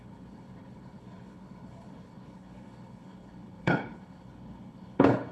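A spoon knocked twice against a dish, about a second and a half apart, each knock sharp with a short ringing tail.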